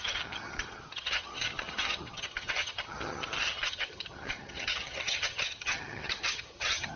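Sig Sauer MPX .177 pellet belt and magazine being handled and slipped together: many small, irregular hard plastic-and-metal clicks and rattles.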